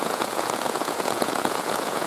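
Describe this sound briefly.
Heavy rain falling steadily on forest foliage and ground, a dense, even patter of drops.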